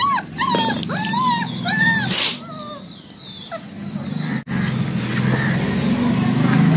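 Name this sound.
puppy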